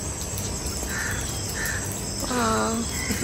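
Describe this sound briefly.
Crows cawing.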